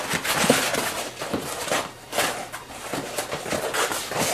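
Rustling and crinkling of a foldable turkey decoy being unfolded by hand, in uneven bursts with short pauses.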